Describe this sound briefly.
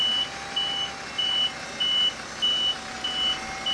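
Irisbus (Iveco) city bus reversing slowly.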